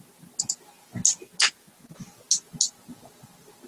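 A handful of faint, sharp clicks at an irregular pace, some in quick pairs, the two loudest a little over a second in: computer clicks from a mouse and keys.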